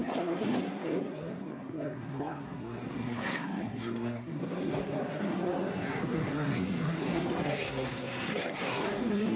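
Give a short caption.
Radio-controlled monster truck's motor revving up and down as it drives and spins on gravel, with a crowd talking.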